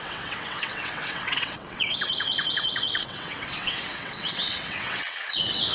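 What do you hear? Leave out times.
Mountain river rushing steadily over rocks, with several songbirds singing over it in chirps, whistled notes and rapid trills.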